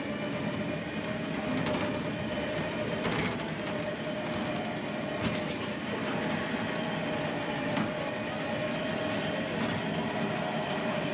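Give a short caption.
Machinery running steadily: an even, slightly wavering whine over continuous rattling, with a few sharp clicks.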